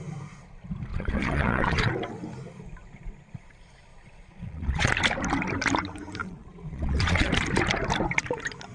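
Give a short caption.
Scuba regulators underwater.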